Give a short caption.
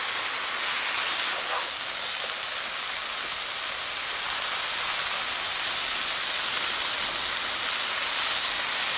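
Eel and basil leaves stir-frying in a hot wok.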